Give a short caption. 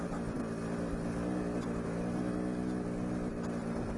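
Single-cylinder, liquid-cooled dirt bike engine running at fairly steady revs while riding a trail, its pitch wavering slightly up and down. It has a freshly rebuilt top end still being broken in, and it is running hot, with the temperature gauge just into the red.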